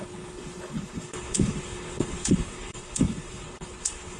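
Plastic minifigure parts clicking as a Lego-style figure is handled in the fingers and its head turned. There are four sharp, faint clicks, each under a second after the last.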